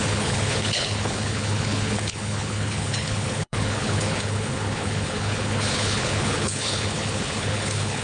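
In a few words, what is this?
deep frying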